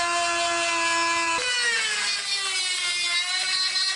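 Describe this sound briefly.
Hand-held rotary tool running at high speed with a steady whine as its grinding and burr bits cut into the steel hammer head, a hissing grind over the top. The motor's pitch sags and recovers as the bit bites and jumps abruptly a few times.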